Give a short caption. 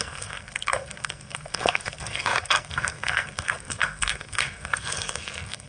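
A bare hand mixing wet cake batter of eggs, sugar, butter and oil in a glazed clay dish: a dense, irregular run of wet clicks and squelches.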